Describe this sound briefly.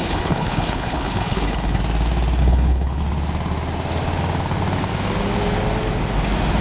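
Road traffic passing close by at a junction: cars and SUVs driving past, with engine noise and tyre rush on asphalt.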